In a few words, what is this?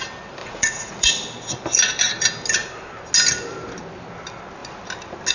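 handling noise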